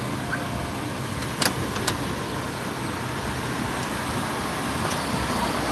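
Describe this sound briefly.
Steady low rumble of a motor vehicle running.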